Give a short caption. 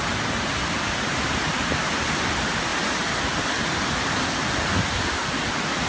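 Fast-flowing, turbulent whitewater rushing in a steady, even roar of noise, unchanging throughout.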